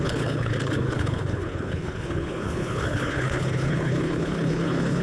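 Automatic scooter's small engine running steadily while riding along. It eases off briefly about two seconds in, then picks up again.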